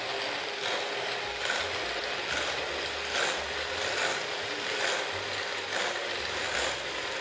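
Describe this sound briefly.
Electric hand mixer running steadily with its beaters whipping cream in a glass bowl.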